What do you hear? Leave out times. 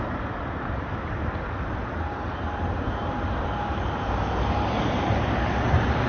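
Road traffic on a busy main road.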